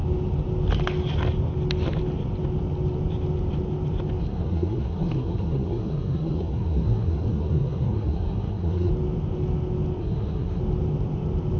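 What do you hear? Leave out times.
Airbus A320 cabin noise while taxiing.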